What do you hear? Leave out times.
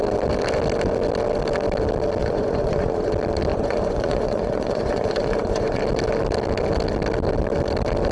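Small motorbike engine running at cruising speed, its pitch drifting gently up and down with the throttle, under a steady rush of wind on the microphone.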